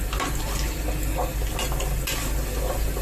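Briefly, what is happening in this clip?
Scattered light clicks and taps of a utensil against a metal pressure cooker pot.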